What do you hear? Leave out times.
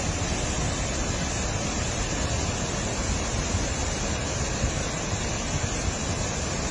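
A mountain stream in flood after heavy rain, swollen and muddy, rushing over rocks and boulders in a loud, steady torrent.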